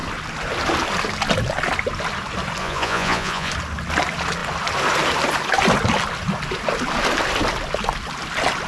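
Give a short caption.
Background sound of a bass boat sitting on a calm lake: wind and water noise with scattered light clicks and knocks.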